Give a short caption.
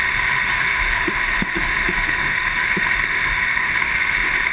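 Two-barrel carburetted sprint car V8 running on a dirt track, heard through an on-board camera.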